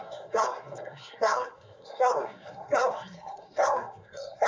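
A dog barking repeatedly, a steady run of about seven sharp barks, one every three-quarters of a second or so.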